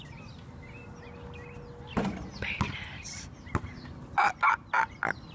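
A basketball bouncing twice on asphalt, about a second apart, then a rapid run of five short, loud vocal cries.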